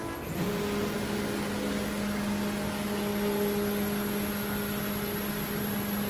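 Stepper motors of a DIY CNC plasma table driving the gantry across the table, a steady whine that resumes about half a second in after a short break.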